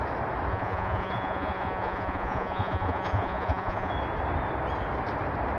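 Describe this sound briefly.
Steady wind noise outdoors, with a few faint, short, high chirps now and then.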